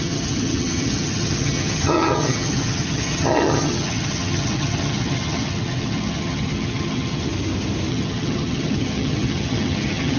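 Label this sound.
freight train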